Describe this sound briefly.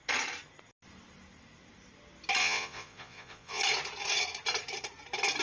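Aluminium pressure cooker lid being fitted inside the pot and locked with its handle: metal clanks, scrapes and rattles against the pot rim.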